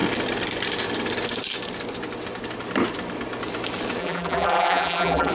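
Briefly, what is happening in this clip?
Scattered clinks and knocks against a metal cooking pot, with rustling handling noise between them over a faint steady hum.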